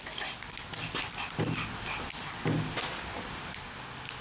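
Plastic candy wrapper crackling and crinkling as it is pulled open by hand, a quick run of sharp little crackles, with a few short low-pitched sounds in between.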